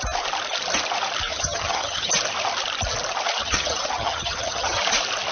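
Many shovels scraping and tossing dry, loose soil: a steady gritty hiss like pouring sand, with sharp ticks about every second and a half. It fades near the end.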